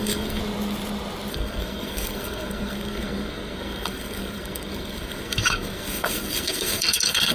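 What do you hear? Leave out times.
Metal kitchen utensils clinking and tapping against stainless-steel noodle bowls as fish cake is laid on: scattered sharp clicks.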